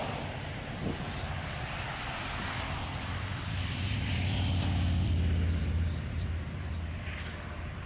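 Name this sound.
vehicle engine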